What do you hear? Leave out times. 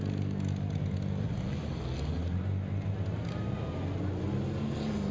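Several demolition derby cars' six-cylinder engines running together, revving up and down repeatedly as the cars manoeuvre.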